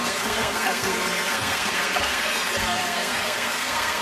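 A man singing to his own acoustic guitar strumming, under steady audience applause.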